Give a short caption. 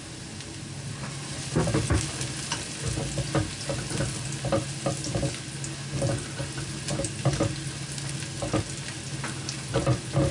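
Minced garlic sizzling in oil in a nonstick wok, stirred with a silicone spatula that knocks and scrapes against the pan in irregular clicks.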